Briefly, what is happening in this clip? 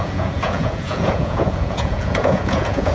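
Cat S3090 hydraulic demolition shear on a Cat 345C excavator cutting and tearing scrap steel, with sharp metal cracks, clanks and grinding at irregular moments over the excavator's steady diesel engine.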